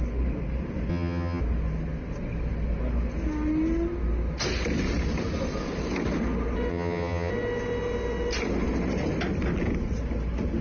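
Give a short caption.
TE-90 light rail car's steady low hum.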